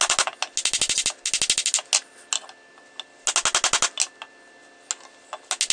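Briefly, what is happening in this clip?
Repeated bursts of rapid, evenly spaced sharp clicking knocks, with short pauses between bursts, from fitting a wooden handle into the eye of a forged hot cut head on a wooden stump: the head is worked down onto the handle and the fit is tapped home with a hammer.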